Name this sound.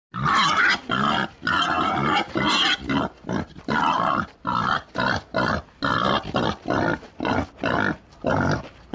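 boar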